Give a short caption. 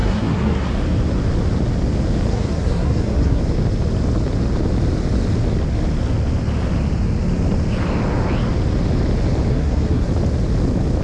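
Loud, steady wind rush buffeting the microphone of a camera on a Ducati motorcycle at road speed.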